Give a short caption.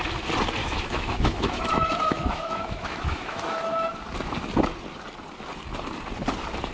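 Santa Cruz Nomad mountain bike riding down wet, rooty forest singletrack: tyres rolling over dirt and roots, with frequent knocks and rattles of the bike over bumps and wind rushing on the microphone.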